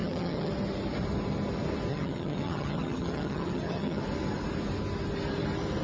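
Injection moulding machine running with a pipe fitting mould, a steady mechanical drone with a low hum.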